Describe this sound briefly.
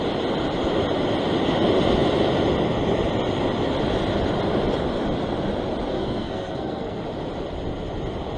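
Sea surf washing and surging against a rocky shore ledge.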